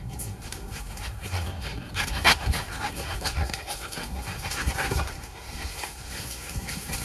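Jack Russell terrier panting, with light irregular scuffs of its paws on loose, dug soil, busiest in the middle of the stretch.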